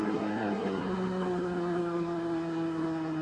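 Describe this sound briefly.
Yamaha R6 sport bike's inline-four engine heard from the rider's seat while riding.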